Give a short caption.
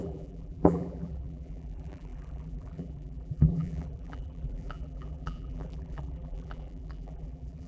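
Wooden rolling pin rolling pie dough on a floured stainless-steel table: a faint rub of the pin over the dough.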